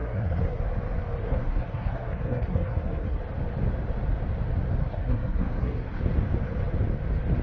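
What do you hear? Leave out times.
Electric skateboard riding: wind buffeting the microphone over the rumble of the wheels on asphalt, with a steady whine from the direct-drive hub motors that drifts slightly in pitch.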